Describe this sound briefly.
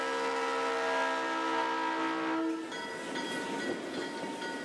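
Alco diesel locomotive's multi-chime air horn blowing the grade-crossing signal as the train approaches.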